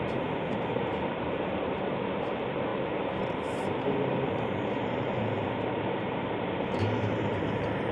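Steady rumble and hiss of a moving vehicle, holding an even level throughout.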